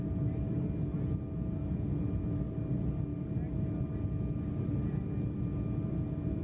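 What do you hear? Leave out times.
Cabin noise inside an Embraer ERJ-195 airliner on approach: the steady noise of its turbofan engines and the airflow, with a few steady humming tones on top.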